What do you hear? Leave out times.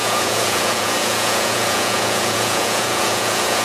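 A steady engine drone with wind rushing across the microphone.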